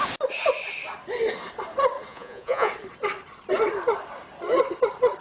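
Ocean surf noise that cuts off abruptly within the first half-second, then people chuckling and snickering in many short bursts.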